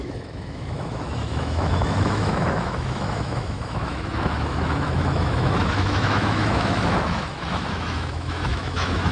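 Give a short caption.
Moving road vehicle's engine running with a steady low drone and rushing wind noise.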